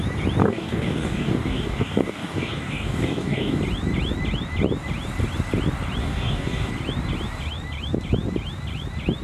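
Reverse alarm on heavy earthmoving equipment, a rapidly repeating rising chirp about three times a second that stops near the end, over the steady rumble of a diesel engine with a few sharp clanks.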